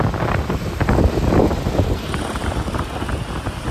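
Wind rushing over the microphone with road and traffic noise, riding on the back of a moving two-wheeler.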